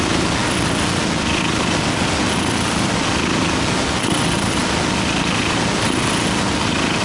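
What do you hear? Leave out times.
Blue British Shorthair cat purring faintly and steadily.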